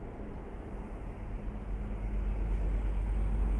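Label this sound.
truck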